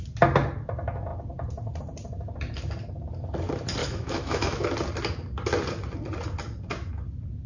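Makeup items and tools clicking and clattering as they are handled and rummaged through on a counter. There is a sharp knock about half a second in and a busier run of rustling clatter from about three and a half to six seconds in.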